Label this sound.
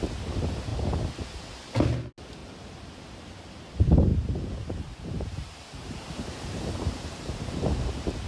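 car and rain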